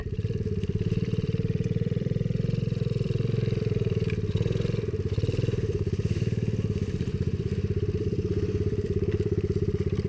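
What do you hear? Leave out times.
Coolster 70cc pit bike's small single-cylinder four-stroke engine running at a low, fairly steady speed, with a few sharp cracks of brush.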